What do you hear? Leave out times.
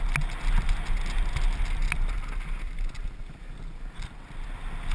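Trek Remedy 8 full-suspension mountain bike running fast downhill over gravel and dirt: a steady rumble and hiss of tyres on loose stones and wind on the camera microphone.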